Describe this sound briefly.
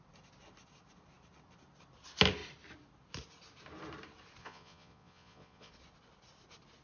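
Plastic yogurt tub, lid and cup being handled: irregular rubs and light clicks of plastic on plastic.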